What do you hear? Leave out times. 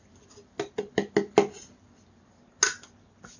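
Dyed test sand being sprinkled by hand from a small container onto carpet: faint rustling and light scratching.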